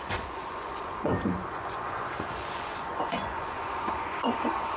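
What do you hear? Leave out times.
Tableware clinking during a meal: metal spoons tapping ceramic bowls and glass knocking on a wooden table, as a series of separate sharp clicks.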